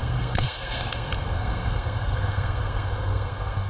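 Homemade PVC hairspray-fuelled combustion pistol, ignited by a piezo grill sparker, firing once: a single sharp bang about half a second in as it launches a paper rocket straight up. A much fainter click follows about half a second later.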